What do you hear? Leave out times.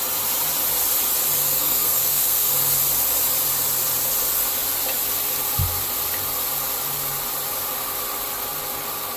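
Pancake batter hissing softly as it cooks in a hot ceramic-coated frying pan.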